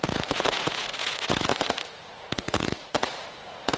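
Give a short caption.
Consumer fireworks going off: a string of sharp pops and cracking bangs, some in quick clusters, over the fizzing hiss of fountains and rising shots.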